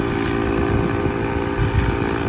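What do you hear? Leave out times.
Giant-scale electric RC Chinook tandem-rotor helicopter in flight: its two SAB rotor heads beat a fast, continuous blade chop over the whine of its Scorpion HKIII brushless motor.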